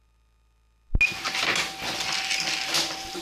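Silence for about a second and a half, then the sound cuts in with a loud click. Scattered clicks and knocks follow over a faint steady whine: equipment handling noise while a sewer inspection camera is pushed down a drain line.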